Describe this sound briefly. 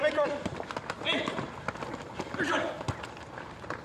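Players shouting to one another during an arena soccer game, the words unclear, with sharp knocks of the ball being kicked against the hard court and boards and the patter of running feet.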